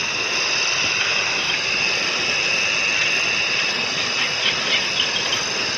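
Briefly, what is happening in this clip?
Steady night chorus of insects, several high, unbroken trilling tones over a constant hiss.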